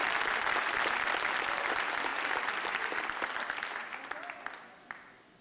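Church congregation applauding, the clapping thinning out and dying away about four and a half seconds in.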